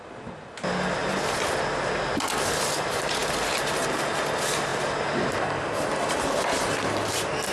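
Papers and a plastic sleeve handled on a desk: rustling with scattered clicks and knocks over a steady room hiss and faint hum. A sharp knock about two and a half seconds in is the loudest sound, with another about two-thirds of the way through.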